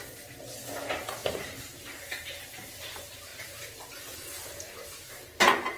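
Kitchenware clattering while batter is mixed in a steel bowl: light clinks, water poured in from a glass, then two loud short clatters near the end.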